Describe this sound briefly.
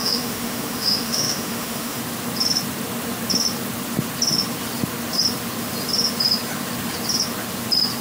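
A cricket chirping faintly.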